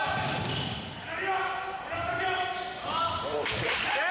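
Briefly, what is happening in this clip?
Basketball bouncing on a hardwood court during play, with voices and shouts from players and spectators throughout, echoing in a large sports hall.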